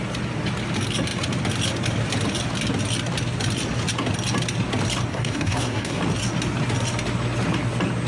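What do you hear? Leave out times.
Cask Brewing Systems ACS X2 automated canning line running: aluminium cans clatter and clink along the conveyor through the filler and seamer over a steady machine hum and hiss.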